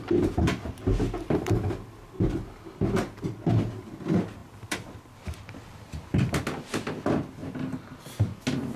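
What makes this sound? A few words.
knocking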